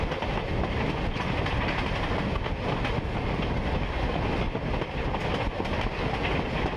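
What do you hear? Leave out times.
Railroad car's wheels rolling steadily along the track: a continuous loud rumble with a fine rattle running through it.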